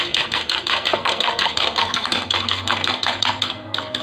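A fork beating a raw egg in a plastic bowl: rapid, regular clicking strokes, about six a second, of the fork hitting the bowl.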